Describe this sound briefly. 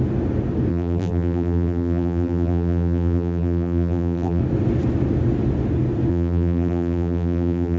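Steady road and engine noise heard from inside a truck's cab at highway speed.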